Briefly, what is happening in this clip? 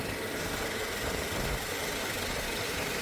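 A golf cart riding along a paved road: a steady rumble of tyres and body rattle, with wind noise.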